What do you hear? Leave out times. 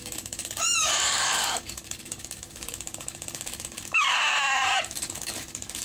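A parakeet chick gives five loud begging calls with short gaps between them.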